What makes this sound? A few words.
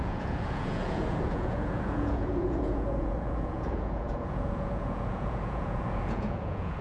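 vehicle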